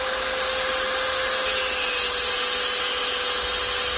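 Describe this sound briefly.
Small high-speed power tool running with a steady whine and a rasping grind as it cuts into material.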